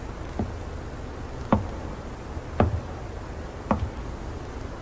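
Five faint, evenly spaced knocks about once a second over near silence.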